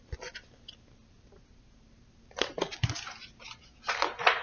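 Soft rustling and handling of a paperback picture book's paper pages as it is moved and turned, with a few light taps.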